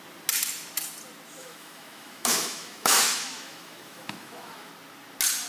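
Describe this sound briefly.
Sharp cracks of practice weapons striking each other and a shield in a staged sword fight: about fifteen hits at an irregular pace, some in quick pairs.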